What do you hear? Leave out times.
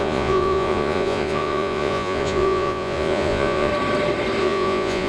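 Metre-gauge Harz narrow-gauge passenger coaches rolling past over curved street track, with steady wheel-on-rail running noise and an irregular, intermittent high squeal from the wheels on the curve.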